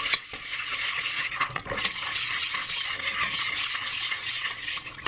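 Milk, cream and stock poured in a thin stream into a hot butter-and-flour roux in a stainless steel pot while a whisk stirs it, to keep the béchamel free of lumps. A steady splashing hiss, with a few clicks of the whisk against the pot.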